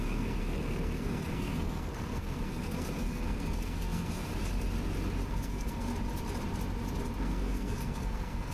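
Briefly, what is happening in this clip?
Tractor diesel engine running steadily at an even speed.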